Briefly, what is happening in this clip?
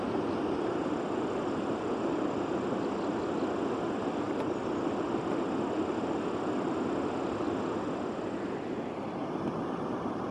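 Water pouring down the stepped concrete spillway from a settling basin's sediment-flushing gate, a loud, steady rush.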